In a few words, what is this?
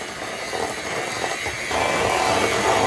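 hand mixer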